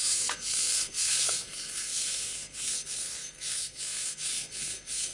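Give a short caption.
Hands rubbing back and forth over a sheet of scrap paper to press cardstock onto an inked background stamp.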